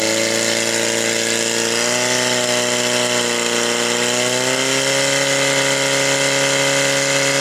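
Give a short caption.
Racing portable fire pump engine of a firefighting-sport team running hard under load, pumping water into the attack hoses.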